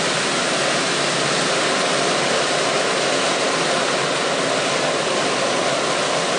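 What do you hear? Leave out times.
Optimus 8R petrol camping stove burning with a steady blue flame.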